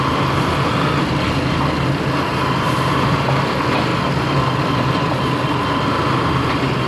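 Steady engine drone and wind and road noise from riding a motorcycle close behind a slow truck, with a low hum and a thin, high, steady whine over it. A couple of faint ticks come through about halfway.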